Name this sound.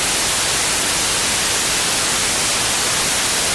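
static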